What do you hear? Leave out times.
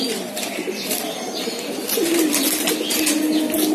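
Domestic pigeons cooing, with wing flaps and sharp clicks among them.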